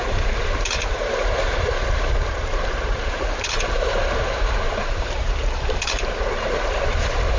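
Camera shutter clicking three times, a few seconds apart, over a steady low rumble.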